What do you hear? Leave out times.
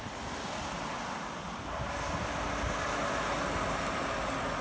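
Heavy rigid truck driving past.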